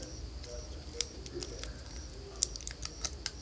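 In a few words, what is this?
handling clicks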